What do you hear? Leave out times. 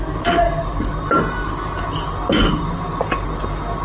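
Wooden spoon scraping and tapping against a glass bowl and a steel pot as thick tomato-and-pepper sauce is spooned in, with soft wet plops and many light taps.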